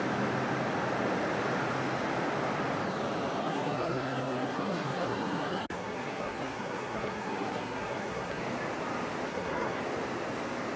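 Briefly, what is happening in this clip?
A rubber-tyred Bombardier Innovia 300 monorail train running along its concrete guideway as it arrives at the station.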